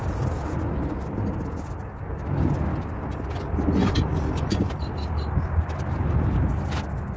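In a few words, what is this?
handling noise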